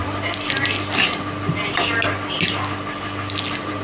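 Metal fork twirling sauced spaghetti on a ceramic plate: faint wet squishing with light clicks of the fork against the plate, two sharper ones about two seconds in and half a second later. A faint steady hum runs underneath.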